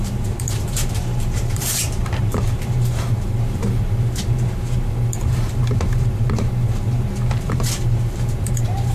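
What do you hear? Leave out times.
Steady low hum with scattered faint clicks and taps.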